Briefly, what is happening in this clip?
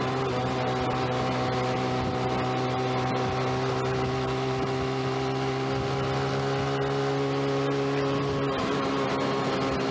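2012 Yamaha underbone motorcycle's engine running under way at cruising speed, with wind rushing over the microphone.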